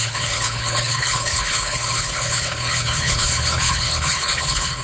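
Metal whisk stirring thick bacon gravy in a cast iron skillet: a soft, even scraping and swishing over a low steady hum.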